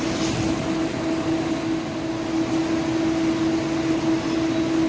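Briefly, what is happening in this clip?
Siemens-Adtranz Modula (Type A1) metro train standing at a platform, its electrical equipment giving a steady hum on one held tone.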